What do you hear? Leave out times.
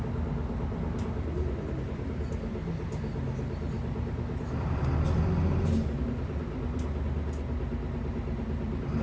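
Mitsubishi Fuso Aerostar city bus's four-cylinder turbo diesel heard from inside the passenger cabin while it is under way.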